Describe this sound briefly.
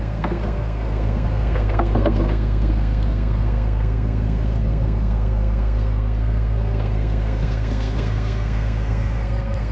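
Hyundai excavator's diesel engine running steadily under load while the bucket digs.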